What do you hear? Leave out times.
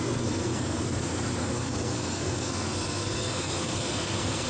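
Steady running din of a high-pressure air-conditioning hose peeling and printing line: electric gear motors, belt haul-off and spinning peeling heads.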